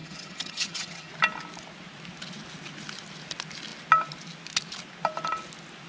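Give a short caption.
Garlic cloves being peeled by hand over a stainless-steel camp pan: papery skins crinkling and crackling, with about four small knocks against the pan that ring briefly.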